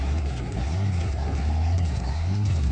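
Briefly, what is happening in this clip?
Engine of a 1929 roadster pickup hot rod running as it pulls away and drives past, its pitch rising and falling several times with the throttle.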